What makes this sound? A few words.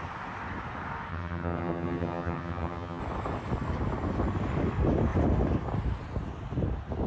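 highway traffic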